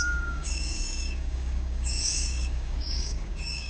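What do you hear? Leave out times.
Songbird nestlings giving thin, high-pitched begging calls.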